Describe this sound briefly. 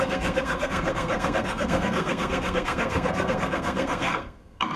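Small round rasp filing a string nock into the horn tip and wood of a yew recurve bow, in fast, even back-and-forth strokes.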